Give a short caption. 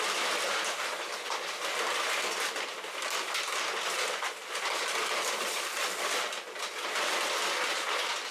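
Rustling and crinkling of feed sacks as someone digs into them and scoops out horse feed, in a run of irregular strokes.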